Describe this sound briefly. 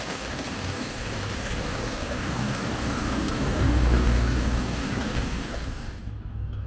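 Water pouring from the top of a canal lock and splashing into the churning water of the lock chamber below.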